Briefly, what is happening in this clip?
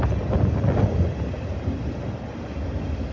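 Tank cars of an oil train rolling past: a steady rumble of steel wheels on rail.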